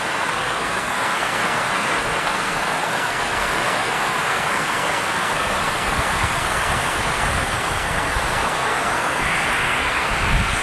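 Heavy rain falling, a steady even hiss. A couple of low bumps come near the end.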